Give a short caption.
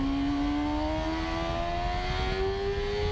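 Sport motorcycle engine heard from onboard at track speed, over a low rush of wind.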